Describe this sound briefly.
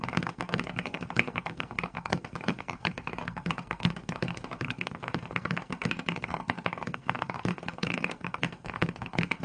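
Continuous fast typing on a compact mechanical keyboard: a dense, unbroken stream of keystrokes with no pauses.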